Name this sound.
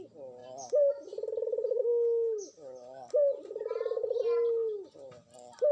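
dove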